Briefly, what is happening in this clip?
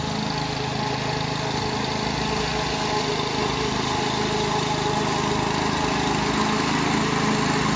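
Duricut 820 walk-behind lawn mower's 159cc four-stroke engine running steadily under load as it cuts grass, a continuous even drone.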